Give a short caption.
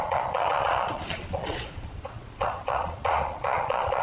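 Chalk writing on a blackboard.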